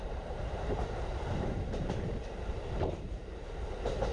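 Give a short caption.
Norokko sightseeing train running along the track: a steady rumble of wheels on the rails.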